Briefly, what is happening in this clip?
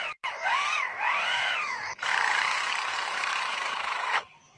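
A lyrebird mimicking an electric drill.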